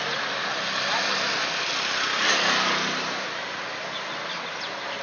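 Steady road traffic noise from passing cars, swelling briefly about two and a half seconds in, with a short click right at the start.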